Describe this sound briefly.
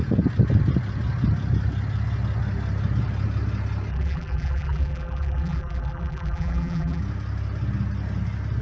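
IKA Torino's straight-six engine idling steadily.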